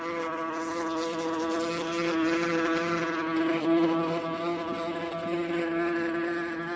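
Wasp buzzing in flight: one steady, even drone that sets in just after the start and holds without a break.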